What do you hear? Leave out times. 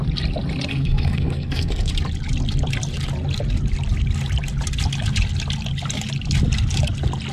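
Water splashing and trickling in a boat's livewell as a small dip net is worked through it to scoop out a baitfish.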